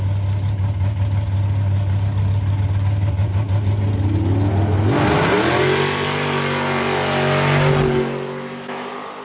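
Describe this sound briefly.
Drag racing cars' engines running loud and steady at the line.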